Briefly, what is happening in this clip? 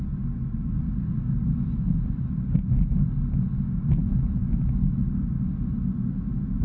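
Steady low engine and road rumble heard from inside a BMW E46 driving at town speed.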